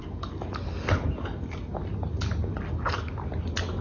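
A person chewing soft, chewy Turkish nougat close to the microphone: a run of faint, irregular wet mouth clicks and smacks.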